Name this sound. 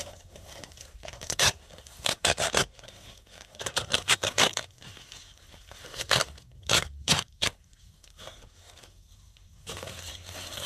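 knocking and scraping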